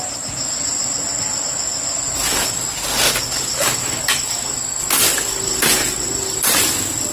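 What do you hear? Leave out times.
Crickets keeping up a steady, high-pitched drone.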